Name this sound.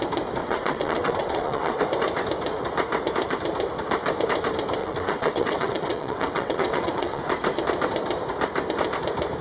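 diesel train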